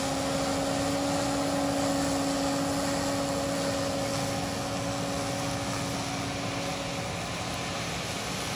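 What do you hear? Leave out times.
John Deere 9500 combine harvester running steadily while harvesting wheat: a constant mechanical drone with a steady two-note hum.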